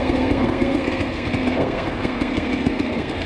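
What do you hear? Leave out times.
Dirt bike engine under way.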